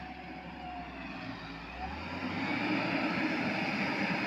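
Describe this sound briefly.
Mitsubishi motor grader's diesel engine running under load as its blade cuts and drags dirt along the road.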